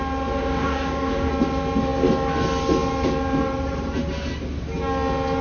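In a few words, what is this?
train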